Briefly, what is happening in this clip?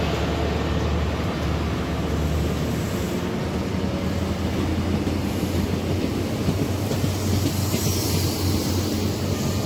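Class 43 High Speed Train moving past the platform.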